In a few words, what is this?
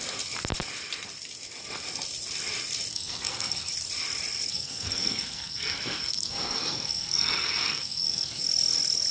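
footsteps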